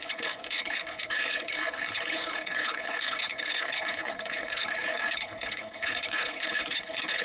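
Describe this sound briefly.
Propeller engine of a Humbert Tetras ultralight running at taxi power, heard close up with a constant rattle as the aircraft rolls over grass.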